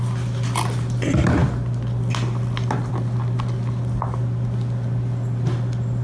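Sticky glue-and-contact-solution slime being stirred and pulled with a thin stick in a plastic cup: scattered small clicks and squelches, with two louder knocks about one and a half seconds in, over a steady low hum.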